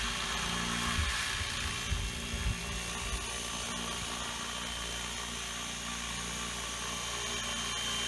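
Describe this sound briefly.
Small unmanned helicopter in flight: a steady, high whine of its engine and rotors, with its pitch shifting slightly as it manoeuvres.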